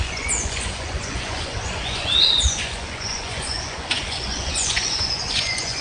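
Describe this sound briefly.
Several wild songbirds calling and singing at once, faint: short high whistles and falling notes.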